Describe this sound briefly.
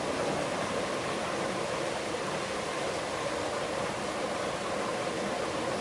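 Steady rush of running water, an even splashing hiss that holds at the same level throughout.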